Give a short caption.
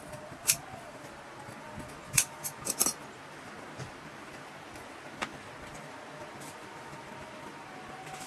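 Hand scissors snipping through a paper pattern.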